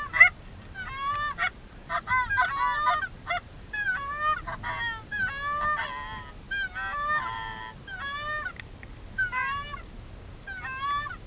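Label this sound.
goose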